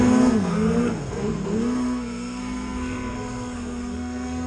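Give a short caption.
Snowmobile engine revving in deep powder.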